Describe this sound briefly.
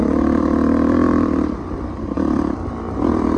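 Dirt bike engines running on a trail ride.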